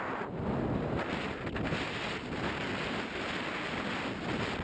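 Wind buffeting the microphone: a loud, steady rushing noise.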